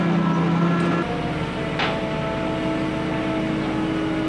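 Truck-mounted crane's diesel engine running steadily under a lift, a steady hum with held tones that shifts a little about a second in. A brief sharp sound stands out about two seconds in.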